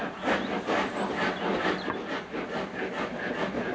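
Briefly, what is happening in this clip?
Two steam locomotives double-heading a train, the leader a Midland Railway 3835 Class (4F) 0-6-0, No. 43924, working under steam with a fast, steady rhythm of chimney exhaust beats and a hiss of steam, growing louder as the train approaches.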